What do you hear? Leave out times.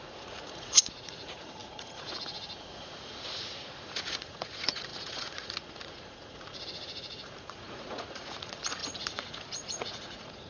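Footsteps of a person in rubber boots, brushing through dry reeds and grass and stepping into shallow water.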